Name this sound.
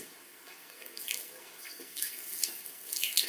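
hand mixing food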